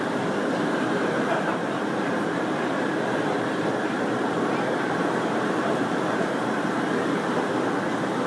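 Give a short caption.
Steady hubbub of many people talking at once, with no single voice standing out.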